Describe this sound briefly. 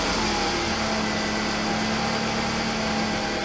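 Four-cylinder car engine idling steadily just after starting, running smoothly now that a new spark plug and ignition coil have been fitted in place of a worn plug and weak coil that had made it run rough.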